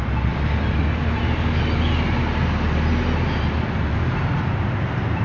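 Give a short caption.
Outdoor ambience: a steady low rumble with many short, high bird chirps scattered through it.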